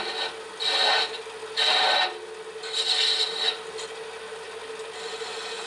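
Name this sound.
wood lathe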